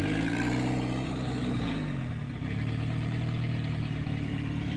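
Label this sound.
car engine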